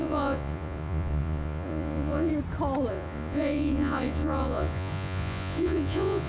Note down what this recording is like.
(binaural), came across a woman living in a makeshift tent in the bushes of this back street. every day she was waling along the road, carrying a bunch of weeds and a stick, out of the blue talking to passer-bys about different concepts. each "listener" heard a different story. she was smoothly changing topics in a blink of an eye as if it was one story. some people were running away scared of her, some were trying to get into the conversation. you could tell she had gone off her rocker yet her words and ideas were coherent and educated although. sometimes very abstract and out of this world. here only a short excerpt.